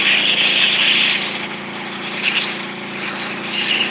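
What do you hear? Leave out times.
Simpson 4200 PSI gas pressure washer running steadily, its high-pressure spray hissing on concrete steps. The hiss swells in short loud bursts several times as the jet sweeps across the stone.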